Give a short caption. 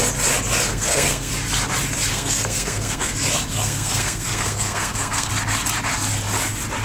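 Stiff brush scrubbing a wet, soapy tiled floor in rapid, uneven back-and-forth strokes, over a steady low hum.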